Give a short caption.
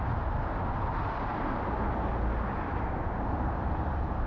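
Road noise from a car driving through city traffic.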